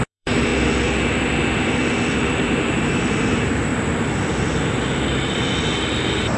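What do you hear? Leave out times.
Steady outdoor background noise, a hum like distant traffic or an aircraft overhead.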